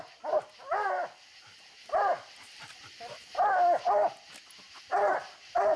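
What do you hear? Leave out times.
Coonhounds barking treed at the base of a tree.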